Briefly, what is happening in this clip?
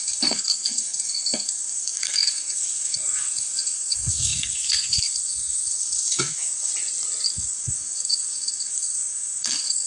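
Steady high insect drone, with a pulsing chirp that comes and goes.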